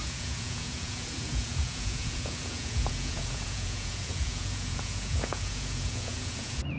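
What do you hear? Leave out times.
Hamburger patties searing on a hot Blackstone flat-top griddle, a steady sizzling hiss, with a few faint clicks.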